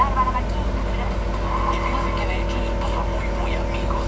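A steady low hum under faint snatches of speech.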